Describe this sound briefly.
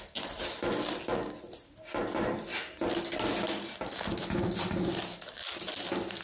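A knife cutting through the crisp crust of a freshly baked focaccia in its baking tray: irregular crunching strokes.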